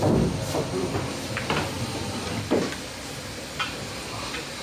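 Pool balls clicking: several short, sharp clacks of balls striking one another on the table, spaced about a second apart, with a duller knock about two and a half seconds in.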